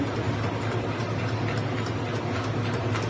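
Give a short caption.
Electric sewing machine running steadily, its needle stitching through a paper practice sheet: a fast, even ticking over the motor's low hum.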